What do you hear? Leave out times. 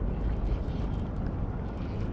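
Fishing reel being cranked to bring in a hooked fish, with a steady whine of the gears.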